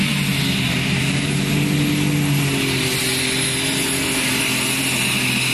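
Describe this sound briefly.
Unlimited super stock pulling tractor's engine running flat out under load while it pulls the sled, a loud, steady scream with a high hiss over it.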